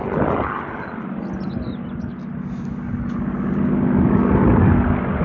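Piston-engined Second World War fighter flying past with a steady propeller drone. It grows louder to a peak about five seconds in.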